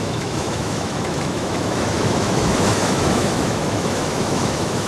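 Loud, steady rush of rough surf and churning boat wake, with wind buffeting the microphone.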